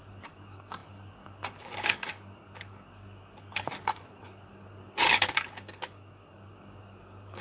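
DDR4 laptop RAM sticks (SO-DIMM modules) clicking and clattering against each other and a plastic tray as a hand sorts through them: scattered light clicks, with the loudest clatter a little past the middle and another near the end, over a faint low hum.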